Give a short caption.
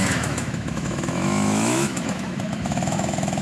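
Yamaha V80 two-stroke step-through motorcycle revving hard under load as it climbs a rocky trail.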